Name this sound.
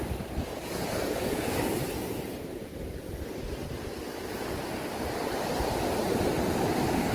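ocean waves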